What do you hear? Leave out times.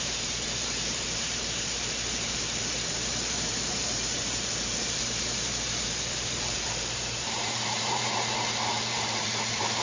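Dry ice blasting gun hissing steadily as it blasts pellets against a car's undercoated underbody.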